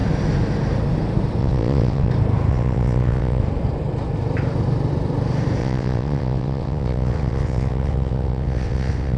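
Motorcycle engine running steadily with wind and road noise while riding, a continuous low drone picked up by a phone headset mic inside the rider's helmet.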